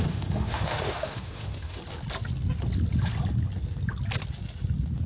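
Steady low wind rumble on the microphone with the wash of water around a small fishing boat, broken by scattered short knocks.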